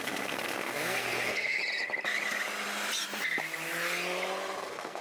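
Turbocharged 1.9-litre Tofaş Doğan four-cylinder accelerating hard from a pull-away: the revs climb, break at a gear change and climb again. A tyre squeal comes about one and a half seconds in.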